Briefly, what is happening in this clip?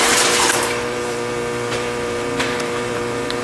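Steady electrical hum at a constant pitch.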